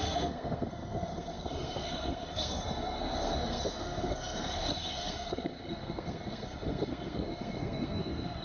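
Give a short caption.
Pair of WDG-4 diesel-electric locomotives running light past and away, their EMD two-stroke diesel engines droning with steady high tones over the rumble.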